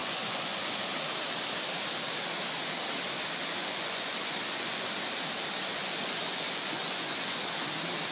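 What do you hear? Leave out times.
Nabegataki waterfall, a wide curtain of water pouring into its plunge pool, giving a steady rushing noise.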